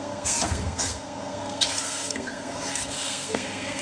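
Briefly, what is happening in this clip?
Automatic rule creasing machine running with a steady hum.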